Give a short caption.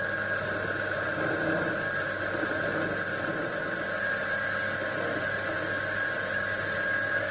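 Metal lathe running, its chuck spinning a metal workpiece, with a steady motor and gear whine.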